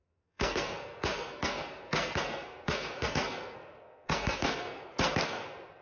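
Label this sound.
rifle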